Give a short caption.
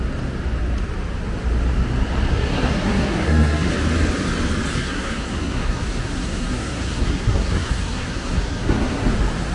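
City street traffic on wet roads: vehicles passing with tyre hiss over a steady low rumble.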